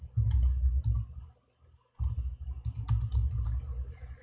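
Typing on a computer keyboard: scattered key clicks with dull thumps, stopping for a moment about one and a half seconds in before starting again.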